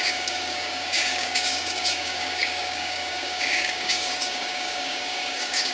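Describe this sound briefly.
Pages of a small paper instruction booklet being turned and flexed by hand, a series of short soft rustles over a steady background hum.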